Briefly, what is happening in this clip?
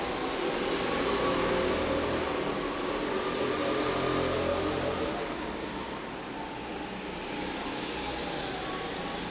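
Go-kart engines revving and easing off as karts lap an indoor track, the pitch rising and falling.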